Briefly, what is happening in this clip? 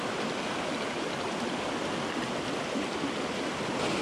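Rocky mountain stream rushing over stones and small cascades, a steady wash of water.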